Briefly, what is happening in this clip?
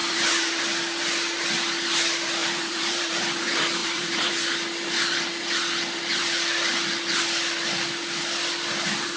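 Steam cleaner wand jetting steam onto a carpeted car floor mat: a steady hiss with one constant tone running under it.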